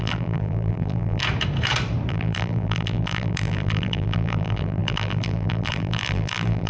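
Irregular light metallic clicks and ticks in short clusters as an acorn nut is spun by hand onto the threaded axle of an electric bike's hub motor, against its washer in the frame dropout.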